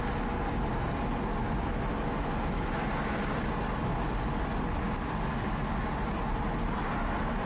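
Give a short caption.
Lamborghini Gallardo Superleggera's V10 with LOC aftermarket exhaust cruising ahead, heard from a following car: a steady engine drone over road and tyre noise.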